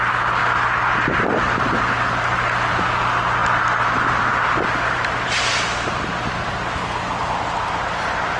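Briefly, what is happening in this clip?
Road traffic.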